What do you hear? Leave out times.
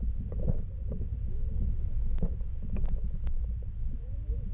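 Muffled low rumble of water heard through a submerged GoPro housing in shallow lake water, with scattered sharp clicks and knocks.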